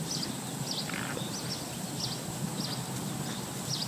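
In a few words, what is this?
horse hooves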